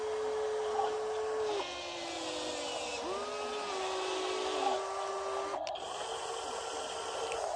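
Small electric motors of a WL Toys 16800 RC excavator whining as they drive the boom and arm. Each run starts with a quick rise in pitch, holds a steady whine and stops. There are two main runs, the second starting about three seconds in, and a fainter one near the end.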